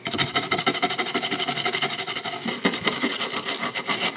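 Fiberglass pen scrubbing fast back and forth over the copper pads of a circuit board, a dry scratching of several strokes a second that starts about a quarter second in, cleaning off corrosion left by a leaked battery.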